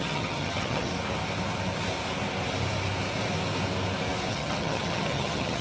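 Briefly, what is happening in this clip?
Jet engines of a Boeing 747-8 taxiing at low power, a steady even hum and hiss with no changes.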